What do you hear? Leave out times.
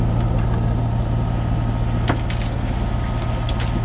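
Sailing yacht's engine running with a steady low drone, with a few light clicks and knocks on top.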